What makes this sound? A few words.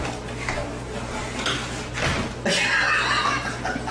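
laughter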